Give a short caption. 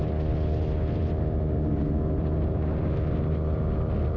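195cc Yamaha Aerox scooter's single-cylinder engine running at highway cruising speed, with wind noise on the microphone.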